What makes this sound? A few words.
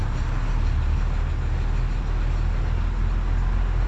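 dump truck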